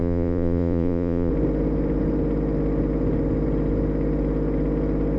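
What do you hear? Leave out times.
Kubota B2601 compact tractor's three-cylinder diesel engine idling steadily, with an even, unchanging hum.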